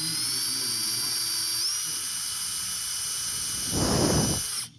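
Handheld power drill running at speed, boring holes through a wooden strip clamped in a vise. Its whine steps up in pitch about two seconds in, turns coarser briefly around four seconds, then cuts off and starts again near the end.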